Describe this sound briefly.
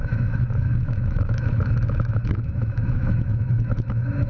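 Mountain bike ridden fast over a rough forest trail: a steady low rumble of wind and tyres with constant small rattles and clatter from the bike.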